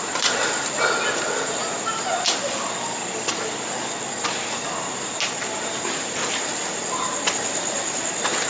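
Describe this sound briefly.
Crickets chirping in a steady, high, continuous drone, with a few sharp clicks scattered through it.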